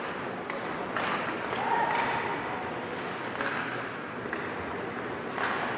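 Ice hockey play in an arena: puck and sticks knocking against the boards, about half a dozen sharp thuds and taps at irregular intervals, echoing in the rink.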